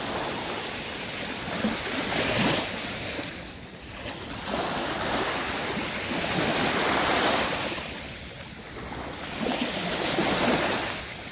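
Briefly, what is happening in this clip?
Small sea waves washing up on a sandy shore.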